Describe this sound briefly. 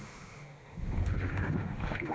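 Scuba regulator breathing underwater.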